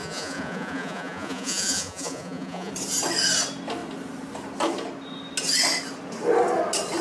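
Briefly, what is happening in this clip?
A metal spatula scraping and stirring grated coconut around an iron kadhai as it dry-roasts, in a series of irregular scraping strokes with a few sharp clinks of metal on the pan.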